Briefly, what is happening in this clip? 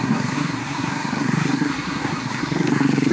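2011 Honda CBR250R's single-cylinder engine through a Yoshimura slip-on exhaust, its pitch rising and falling as the bike accelerates, slows and rides past.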